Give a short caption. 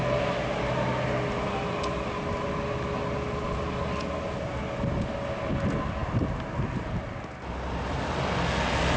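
Heavy diesel coaches and a truck driving past on a highway.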